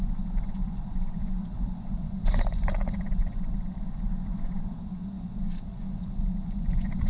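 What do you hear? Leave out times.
Steady low rumble of a car driving, heard from inside the cabin.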